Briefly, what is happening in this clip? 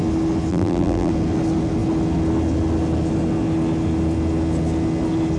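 Boeing 737-800's CFM56 jet engines running at climb power, heard from inside the passenger cabin.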